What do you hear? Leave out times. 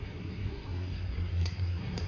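A few scattered key presses on a laptop keyboard: about four sharp, separate clicks over a faint steady low hum.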